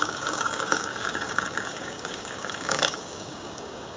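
Water being poured into a ceramic mug over a spoon and spices, the pour strongest at first and tapering off after about two seconds, with a short click about three seconds in.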